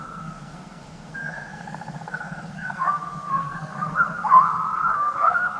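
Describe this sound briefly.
A pack of deer-drive hounds baying far off, faint, with several voices overlapping.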